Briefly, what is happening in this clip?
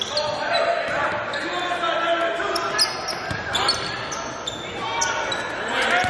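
Live basketball game in a gym: the ball bouncing on the hardwood court amid voices of players and spectators, echoing in the large hall.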